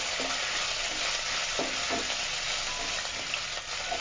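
Tempering frying in hot oil in a non-stick kadai: curry leaves, fresh coriander and dried red chillies sizzling with a steady high hiss, stirred with a wooden spatula that scrapes briefly now and then.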